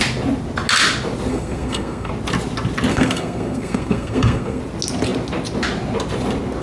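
Scattered small clicks and knocks from hands handling a bass amp's chassis and front-panel controls, with one sharp click about half a second in.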